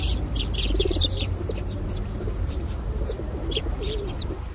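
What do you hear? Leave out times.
A flock of Eurasian tree sparrows chirping, many short high chirps coming in busy flurries with thinner spells between, with the flutter of wings as birds land and take off. A steady low rumble runs underneath.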